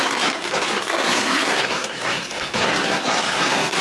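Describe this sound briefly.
Clear plastic furniture slipcovers being yanked off an armchair and sofa and bunched up, the plastic crinkling and rustling with several louder swells as each cover is pulled.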